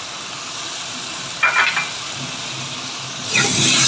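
Vegetables frying with a steady sizzle in a steel kadai. A brief clatter comes about one and a half seconds in. From about three and a half seconds in, a steel spatula scrapes and stirs the mix, louder than the sizzle.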